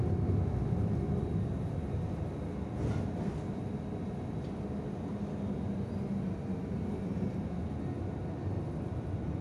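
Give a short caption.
Steady engine and road rumble heard inside the cabin of a moving Metrolink feeder bus.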